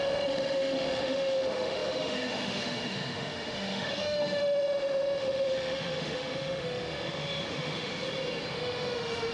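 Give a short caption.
Avanti West Coast Class 390 Pendolino electric express passing at speed.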